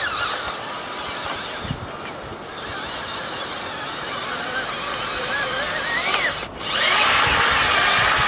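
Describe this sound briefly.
RC scale bulldozer's electric drive motors and gearboxes whining in spurts as it drives and turns, the pitch rising and falling with the throttle.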